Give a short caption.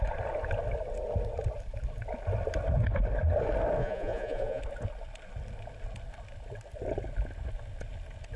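Muffled underwater sound picked up through a camera housing: low water sloshing with irregular knocks and thumps, over a steady droning hum.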